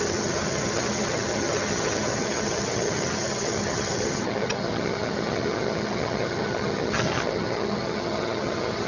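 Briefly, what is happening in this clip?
Wood lathe motor running with a steady hum while a sanding block is pressed against the face of the spinning wooden stool seat to true it flat.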